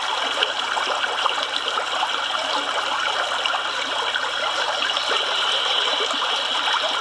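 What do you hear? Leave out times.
River water flowing and rippling in a steady, even rush.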